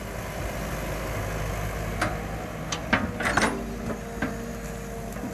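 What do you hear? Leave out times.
Caterpillar E120B hydraulic excavator's engine running steadily as it digs.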